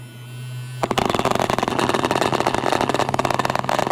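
Little Rooster vibrating alarm's motor humming steadily, then from about a second in a loud, rapid rattling buzz.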